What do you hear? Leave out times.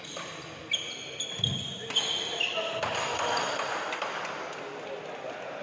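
Badminton doubles rally on a wooden indoor court.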